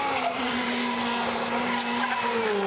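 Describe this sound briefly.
Rally cars at full speed on a special stage, engines revving high and dropping through quick gear changes as they pass. Several passes follow one another.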